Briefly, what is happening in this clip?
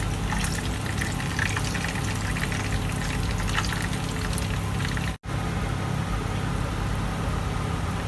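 Hot oil sizzling and crackling in a frying pan, over a steady low hum.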